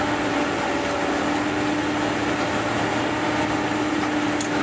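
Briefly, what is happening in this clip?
Tracked excavator with a hydraulic scrap shear working scrap car metal.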